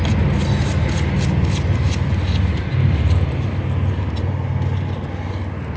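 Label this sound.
vehicle engine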